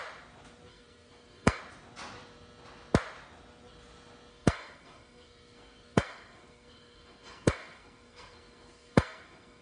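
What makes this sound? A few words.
tower strobe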